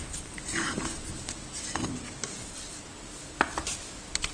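Hands twisting and handling the steel barrel and lock nut of a Myford lathe tailstock: rubbing, scraping sounds, then a few sharp light clicks near the end as the metal parts knock together.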